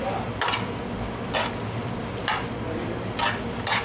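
Metal spoon stirring shell pasta in a large pan, knocking and scraping against the pan about once a second, with two strokes close together near the end, over a steady hiss.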